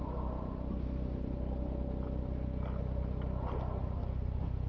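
Tamiya Scania R620 radio-controlled truck running: a steady low drone with a thin steady whine above it, and a couple of short clicks about two and a half and three and a half seconds in.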